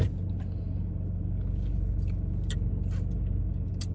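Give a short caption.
Car engine idling, a steady low hum heard from inside the cabin.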